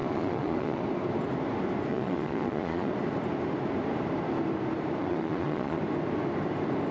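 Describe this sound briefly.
Cabin noise of a Boeing 737-800 touching down and rolling out: a loud, steady rush of engines, airflow and wheels on the runway.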